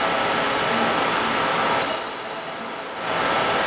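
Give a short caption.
Bridgeport EZ-Trak SX 2 HP variable-speed milling machine running with a steady mechanical hum and a few steady tones.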